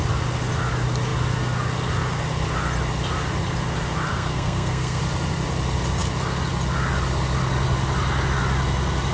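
Diesel engine of a TGM23V48 shunting locomotive running at a steady low drone, while birds call over and over. There is a brief low thump near the end.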